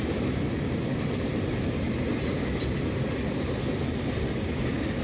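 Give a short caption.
CSX mixed manifest freight cars rolling past at speed: a steady rumble of steel wheels on rail, with scattered clicks.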